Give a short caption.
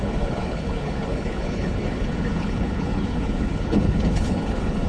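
Volvo coach driving at highway speed, its engine and road noise heard steadily from the driver's cab.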